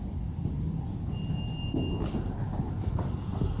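Horse's hoofbeats on sand arena footing, faint, irregular thuds as it moves around the lunge circle, with a sharp click just before two seconds in.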